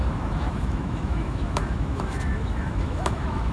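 Outdoor waterside ambience: a steady low rumble with faint distant voices and a few sharp clicks.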